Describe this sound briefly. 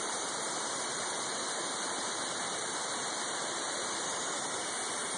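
A loud, steady hiss with no pitch or rhythm to it, starting a moment in and staying even throughout.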